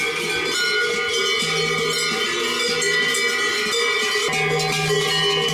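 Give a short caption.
Many large cowbells on a herd of Brown Swiss cows clanging continuously as the cows walk.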